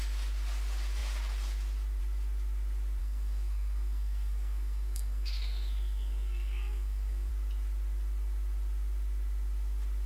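Steady low electrical hum, with a faint higher-pitched chirp gliding downward for about a second and a half just after a small click around the middle.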